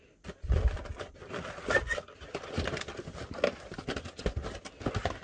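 Cardboard display box being handled and opened, its paper insert pulled out and the plastic-wrapped blind-bag packets inside rustling and crinkling, starting about half a second in.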